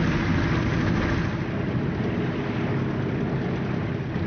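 Small boat's outboard motor running steadily underway: a constant engine hum under a broad hiss.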